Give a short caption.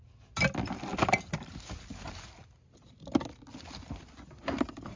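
Hands rummaging through a cauldron full of Halloween decorations.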